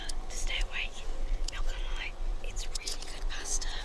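Whispering voices over the steady low drone of a moving coach.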